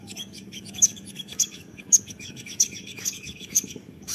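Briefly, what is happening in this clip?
Male olive-backed sunbird (kolibri sogon) singing: repeated bursts of high, rapid chirps.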